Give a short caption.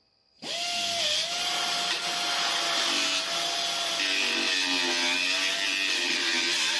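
Pneumatic cut-off wheel cutting through the sheet metal of a Corvette firewall.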